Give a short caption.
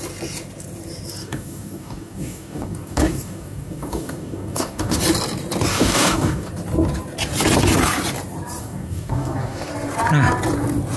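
Stiff calendar paper rustling and crinkling in bursts as a paper bag is handled and its cord handles are threaded through the punched holes.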